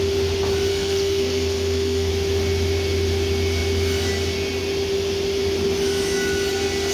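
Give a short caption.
Sliding panel saw running with a steady hum while a sheet of 6 mm plywood is pushed through on its sliding table for a cut.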